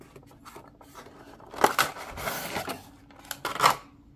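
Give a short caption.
Cardboard toy box and its clear plastic insert being opened by hand: scattered sharp rips, clicks and rustles of cardboard flaps.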